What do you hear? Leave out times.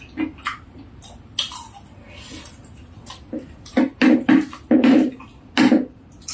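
People eating rice and meat with spoons: wet chewing and smacking.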